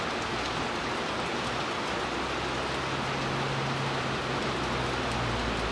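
Steady rain falling, an even hiss, with a faint low hum underneath for a few seconds in the middle.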